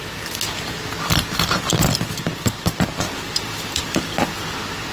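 Irregular sharp clicks and taps of a plastic marker pen and a small diecast model car being handled and set down on a tabletop, with a quick cluster of knocks about halfway through.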